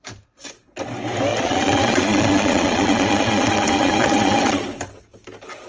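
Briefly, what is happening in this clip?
Light clicks and rustles.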